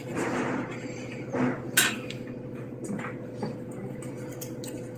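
A knife cutting and scraping through a beef round as it is boned out, with scattered clicks and taps of the blade on bone and the cutting board, the sharpest about two seconds in. A steady faint hum runs underneath.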